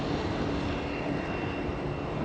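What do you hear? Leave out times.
Small motorboat's engine running steadily as the boat speeds across the river, over strong wind buffeting the microphone.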